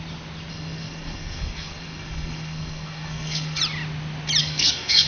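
Rose-ringed parakeets calling: a run of five harsh, falling screeches in the second half, the last three loudest and close together, with fainter calls earlier. A steady low hum runs underneath.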